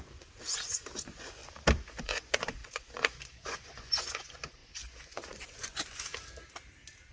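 Plastic clicks, taps and scrapes as the painted plastic cap of a car's wing mirror, with its turn-signal lens, is handled and fitted on the mirror housing. One louder knock comes a little over one and a half seconds in, and the clicking thins out near the end.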